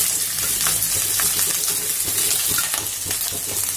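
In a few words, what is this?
frying rice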